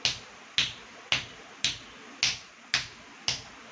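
Bare feet stamping on a tiled floor in steady Bharatanatyam-style footwork, about two sharp stamps a second.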